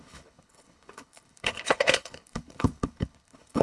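Stiff cardstock being handled and folded by hand. It is faint at first, then from about halfway through comes a run of crinkles and sharp little taps.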